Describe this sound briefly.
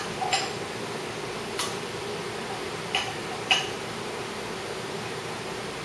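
Open-end wrench clicking against the hex of a cam bearing installer tool's threaded shaft as it is turned in short strokes.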